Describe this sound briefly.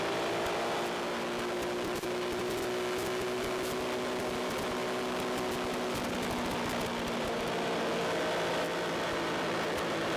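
Triumph Tiger 1200's three-cylinder engine pulling hard at track speed, its pitch rising and falling through the bends with a few sudden brief dips, over loud wind rush on the bike-mounted microphone.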